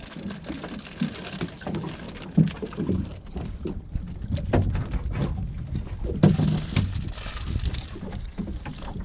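Water slapping against a small boat's hull as it rocks, with wind buffeting the microphone and a few sharp knocks.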